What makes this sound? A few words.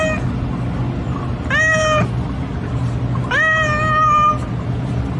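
cat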